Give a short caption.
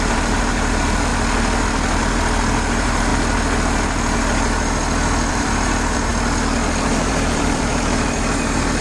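International Harvester 1086 tractor's turbocharged six-cylinder diesel running steadily, started after a torque amplifier replacement while its hydraulic pressures are checked.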